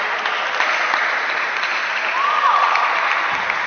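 Table tennis rally: short sharp clicks of the ball against the paddles and table, over a steady wash of crowd noise that sounds like applause.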